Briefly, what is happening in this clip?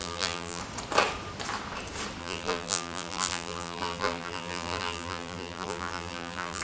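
Close-miked eating of crispy fried chicken (ayam geprek) and rice: biting and chewing, with many short crunches, crackles and wet mouth sounds.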